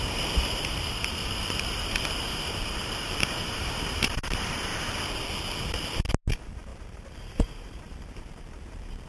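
Steady rushing noise of breaking whitewater and wind on the microphone as the camera rides the wave, with scattered faint clicks. It cuts off abruptly about six seconds in, leaving a quieter hiss of water and wind.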